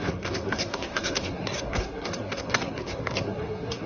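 Small glue brush being worked over a rubber heel top lift, a quick, irregular run of faint short scrapes and ticks from the bristles, over a faint steady hum.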